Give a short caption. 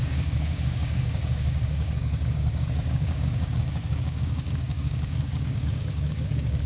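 Pontiac 455 V8 with a hydraulic roller camshaft, warmed up and idling steadily on an engine run stand, its exhaust coming through two short mufflers.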